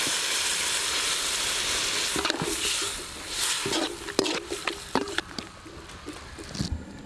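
Water poured into a hot metal pan of frying cauliflower masala, hissing and sizzling steadily for about three seconds. Then a metal spoon stirs and scrapes the pan with a run of clinks, and near the end a metal plate is set on the pan as a lid with a clank.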